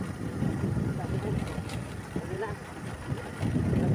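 Motorcycle engine running while riding, with a steady low rumble of wind and road noise on the microphone.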